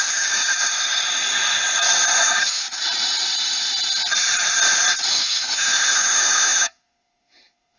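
Compressed-air blow gun hissing loudly as it blasts into an outboard engine's thermostat housing, purging water from the cooling passages. The blast eases briefly about two and a half seconds in, then cuts off suddenly about six and a half seconds in.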